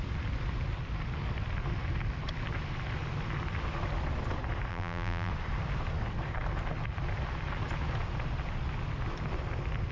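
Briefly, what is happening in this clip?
Wind buffeting the camera's microphone with a steady low rumble, over the rough crunch of mountain-bike tyres rolling on a gravel track.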